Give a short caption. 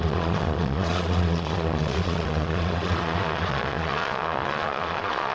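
Building demolition on a film soundtrack played over a hall's speakers: continuous loud noise of collapsing masonry with a low rumble, and a few sharper crashes.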